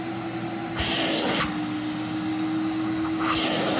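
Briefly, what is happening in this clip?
Carpet-and-upholstery extractor's vacuum motor running with a steady hum as its clear hand tool draws cleaning solution out of a fabric couch cushion.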